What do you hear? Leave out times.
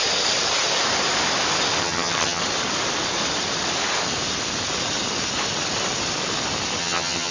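Beer bottle filling and capping machine running: a steady, loud hiss of machinery noise with occasional faint clicks, and a lower rumble that comes and goes.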